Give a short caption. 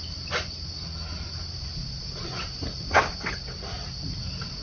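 Steady high-pitched insect chorus, with a few short knocks and clicks over it.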